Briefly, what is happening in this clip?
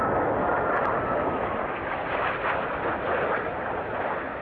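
Jet engine roar from a four-ship formation of KAI T-50B jets, each with a single turbofan, flying past overhead.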